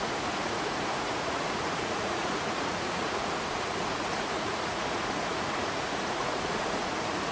五峰旗瀑布, 礁溪鄉大忠村, Yilan County - waterfall
Waterfalls and rivers
Zoom H2n MS+ XY
7 December 2016, 09:30